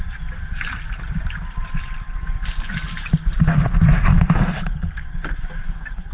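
Low rumble of wind and water around a fishing boat on open sea. About two and a half to four and a half seconds in comes a louder stretch of knocks and rustling.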